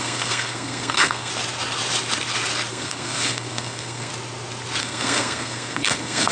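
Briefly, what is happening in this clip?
Rustling and crinkling of a small fabric garment being handled and shaped by hand, with scattered sharp clicks and taps, over a faint low steady hum.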